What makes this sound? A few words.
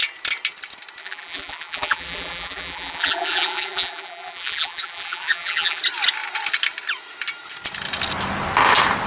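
chisel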